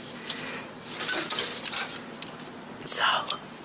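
A sliding window being opened, with light clicks and rustling, then a breathy, softly spoken "so" about three seconds in.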